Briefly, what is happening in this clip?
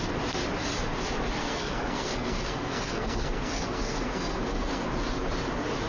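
Chalkboard duster being wiped back and forth across a chalkboard in repeated strokes, erasing the writing.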